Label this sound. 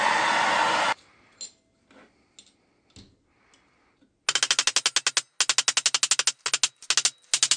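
hammer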